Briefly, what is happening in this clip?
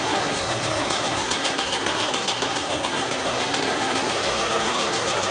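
Diesel engines of construction machinery running steadily, among them a hydraulic crawler excavator working.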